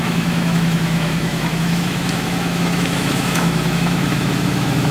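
Off-road Jeep engine running at a steady speed, an even low drone with no revving up or down.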